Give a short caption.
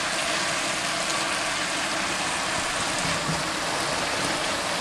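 Green bean curry sizzling steadily in a pan as its coconut-milk gravy cooks down to a thick, dry prattal consistency.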